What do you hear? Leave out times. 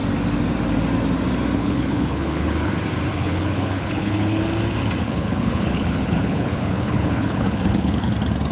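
Sports car engines accelerating past one after another.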